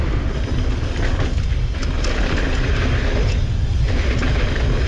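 Wind buffeting the microphone over the steady sound of mountain-bike tyres rolling on a rough dirt trail, with several sharp clacks and rattles from the bike over bumps.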